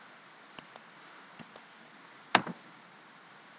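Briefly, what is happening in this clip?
Computer mouse clicking several times, each click a quick pair of ticks from button press and release.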